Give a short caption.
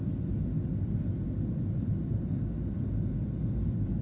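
Boeing 737-800's CFM56 jet engines spooling up to takeoff thrust, heard from the cabin over the wing.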